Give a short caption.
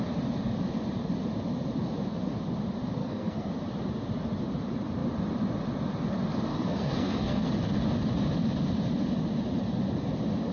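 Small sea waves breaking and washing up a sandy beach.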